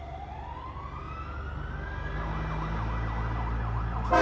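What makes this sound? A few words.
siren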